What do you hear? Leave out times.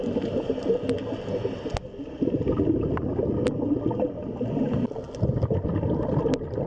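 Underwater ambience: a steady low rush and gurgle of moving water, with scattered sharp clicks.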